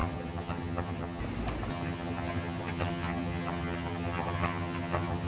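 Many irregular footsteps of several performers walking on the roof of a large hollow box, a scatter of small knocks and taps over a steady low city hum.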